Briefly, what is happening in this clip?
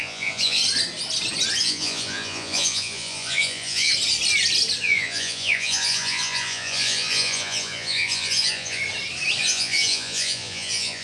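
A dense chorus of many caged songbirds chirping and singing at once, a constant overlapping flurry of short, high chirps and quick whistled sweeps.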